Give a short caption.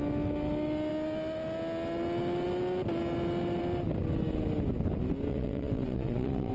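BMW S1000RR superbike's inline-four engine racing at high revs, heard on board. The pitch climbs and drops through gear changes, holds high and rises slowly for a long stretch at full throttle.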